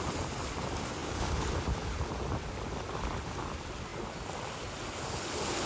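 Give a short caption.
Sea waves washing onto the shore, with wind buffeting the microphone.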